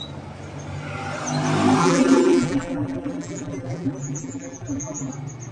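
A motor vehicle passing on the road, swelling to its loudest about one and a half seconds in and fading away within a second. Short high chirps of small birds are scattered through, coming thickest near the end.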